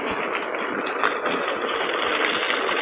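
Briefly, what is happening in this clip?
Electric unicycle's tyre rolling on a dirt and gravel track, a steady even rolling noise with a few faint ticks.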